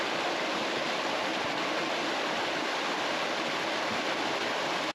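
Small mountain cascade waterfall, a steady rush of falling water. Near the end it breaks off in two sharp clicks and cuts to silence.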